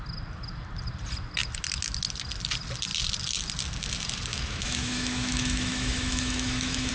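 Orbit Saturn 3 pop-up sprinkler head starting up, sputtering and crackling as air and water spit from the line. About four and a half seconds in it settles into a steady hiss of spray with a low hum.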